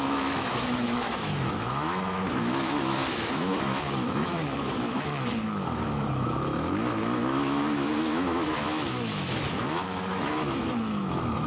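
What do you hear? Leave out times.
Racing ATV engine being ridden hard around a motocross track, revving up and backing off again and again.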